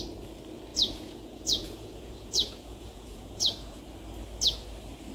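A bird calling: a series of about nine short, high whistled notes, each falling in pitch, repeated roughly once a second.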